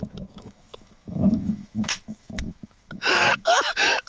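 A man laughing hard in short, quickly repeated bursts, starting about three seconds in after a quiet stretch with a faint murmur and a single click.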